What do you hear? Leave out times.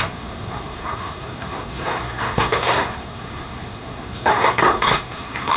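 Hands handling a braided fibre optic cable and a clear plastic blister pack: scattered rustling, crinkling and clicking in short bursts.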